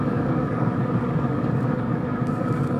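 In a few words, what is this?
machine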